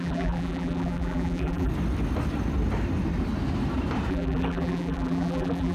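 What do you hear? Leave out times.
Corail passenger coaches rolling past at departure: a steady, loud rumble of wheels on the track, with a scatter of light clicks throughout.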